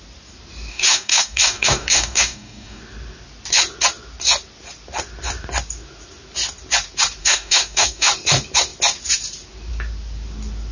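A nail file rasping in quick back-and-forth strokes against the edge of a glass cabochon, filing off overhanging paper and glue that has squeezed out at the side. It comes in several runs of strokes, about four a second, with short pauses between.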